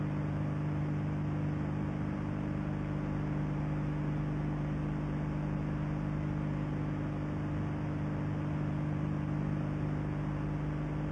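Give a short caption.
Steady electrical hum with constant hiss on an old videotape soundtrack, unchanging throughout, with no footsteps or other sounds from the performance heard above it.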